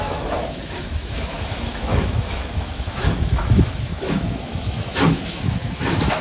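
BR Standard Class 9F steam locomotive 92134 moving off slowly: steam hiss with slow exhaust chuffs, roughly one or two a second.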